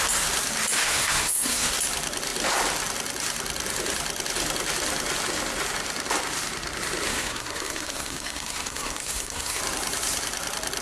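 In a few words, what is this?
clothing rustle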